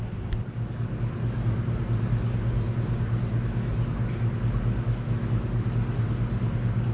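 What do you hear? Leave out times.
A large shop fan running with a steady low hum.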